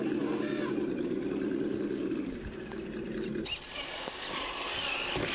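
Simulated engine note from the add-on sound system of a Traxxas TRX-4 scale RC crawler, played through its small speaker: a steady, pulsing low engine hum that cuts off suddenly about two-thirds of the way in, leaving quieter mixed noise.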